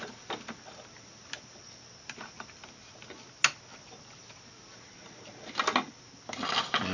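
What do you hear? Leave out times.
Scattered small plastic clicks and taps as a portable cassette recorder's circuit board and plastic case are handled and fitted back together.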